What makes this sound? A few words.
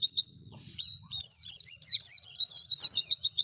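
white-eye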